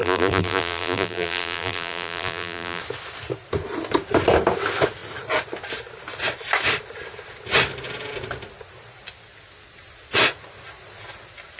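Cardboard box and plastic packing rustling as a soldering station is pulled out of its packaging, followed by scattered knocks and taps as it is handled. The sharpest knock comes about four and a half seconds in, and it goes quieter near the end.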